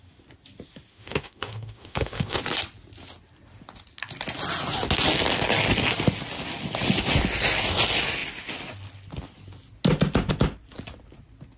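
Thin plastic shrink-wrap being torn and peeled off a laptop box, crinkling in short bursts and then in a longer stretch in the middle. A short, loud burst of sharp sounds comes near the end.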